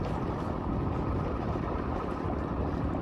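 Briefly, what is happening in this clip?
Steady low rumble of a 39-foot sport yacht's engines running as it cruises past, mixed with wind rushing on the microphone.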